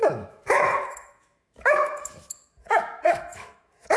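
A dog barking: about six short, loud barks, some in quick pairs.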